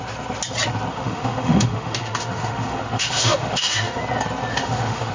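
Metal spatula scraping and knocking against an aluminium wok as chicken simmers and sizzles in coconut milk, with a steady low hum underneath. The stirring keeps the coconut milk from curdling.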